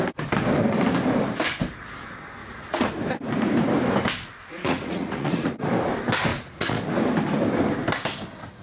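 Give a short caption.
Skateboard wheels rolling back and forth on a wooden mini ramp.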